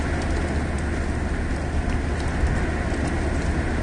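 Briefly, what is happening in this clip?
Heavy rain falling steadily, an even dense hiss, with scattered sharp ticks of drops striking close by.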